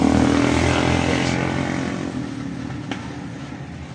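A motor vehicle's engine running and gradually fading away, with a single click about three seconds in.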